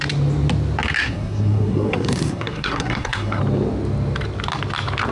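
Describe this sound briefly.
Hard plastic parts of a Power Wheels ride-on toy clicking and clattering as they are handled and set down on a table: many short sharp clicks, some in quick clusters. A steady low hum runs underneath.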